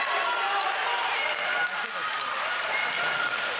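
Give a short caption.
Ice hockey game in play: indistinct shouting voices, with sharp clacks of sticks and puck and knocks against the boards a few times.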